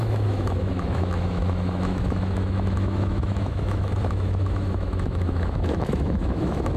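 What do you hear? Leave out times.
Nissan DR30 Skyline RS Turbo's FJ20ET turbocharged four-cylinder engine running under way at a fairly steady speed.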